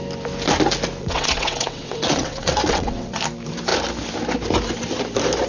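Plastic bags of silicone plugs crinkling and rustling as they are handled and lifted out of a cardboard box, with irregular crackles throughout.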